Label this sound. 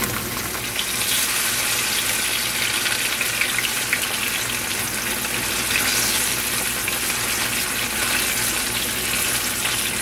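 frying food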